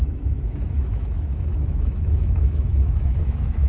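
Steady low rumble with a faint hiss above it.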